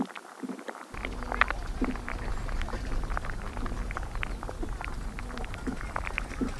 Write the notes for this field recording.
hydrophones & stereo microphone